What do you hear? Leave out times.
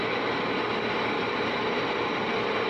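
Steady static hiss from a Galaxy radio's speaker on receive, the band noise left when no station is coming through strongly.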